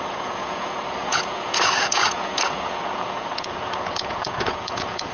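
Camera handling noise: a few soft knocks about one and a half seconds in, then a run of five sharp clicks, over the steady high-pitched chirring of crickets.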